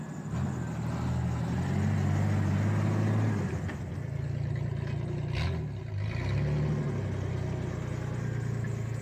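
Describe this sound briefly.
Chevrolet S-10 pickup's engine revving up and dropping back again and again as the truck pushes snow with a plywood board strapped across its front.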